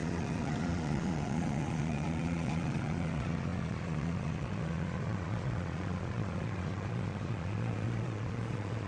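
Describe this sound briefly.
John Deere 9660 STS combine running steadily under load as it cuts soybeans close by: a loud diesel engine drone with machinery whine.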